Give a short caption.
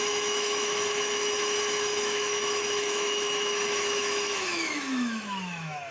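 Einhell TE-VC 18/10 Li cordless wet and dry vacuum's motor running at a steady high pitch on a battery being drained toward low charge.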